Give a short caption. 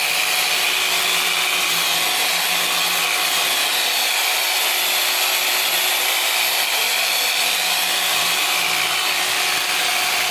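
Handheld machine polisher running steadily on car paint with a whine, buffing it with a foam pad during a paint enhancement.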